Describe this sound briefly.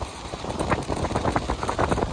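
Wind buffeting the microphone in gusts, over ocean waves breaking and washing across rocks below.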